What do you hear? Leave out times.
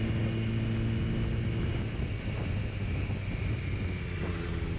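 BMW S1000RR's inline-four engine running at steady road speed, with wind rushing over the onboard microphone.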